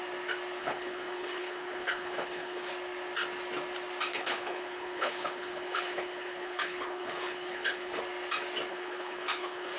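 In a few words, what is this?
mixing bowl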